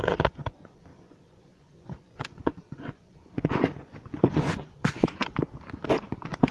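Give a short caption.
Close, irregular rustling and scratchy clicks of fur and fabric moving near the microphone.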